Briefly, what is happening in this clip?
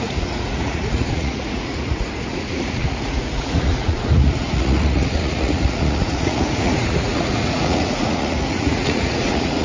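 Wind buffeting the microphone over small waves washing on the shore, an even rushing noise with low rumbling gusts.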